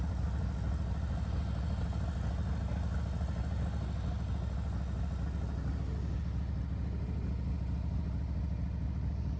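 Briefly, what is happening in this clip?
Cruiser motorcycle engine running steadily.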